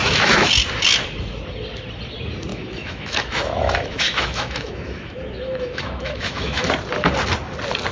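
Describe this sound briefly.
White rhinoceroses shuffling and nosing over stony gravel.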